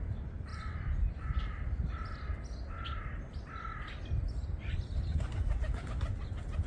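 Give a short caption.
Garden birds calling throughout with short, high chirps and quick downward-sliding notes.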